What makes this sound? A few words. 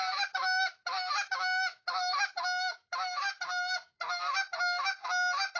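goose call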